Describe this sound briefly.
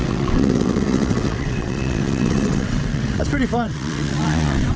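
Yamaha YZ250 two-stroke motocross bike ridden hard, its engine note climbing as the throttle is opened and falling off when it is shut, again and again.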